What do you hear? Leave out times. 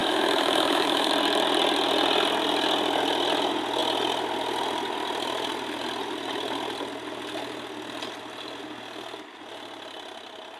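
Solis 5015 tractor working under load as it pulls a 6-foot, 42-blade rotavator through dry soil, its engine note mixed with the churning of the blades.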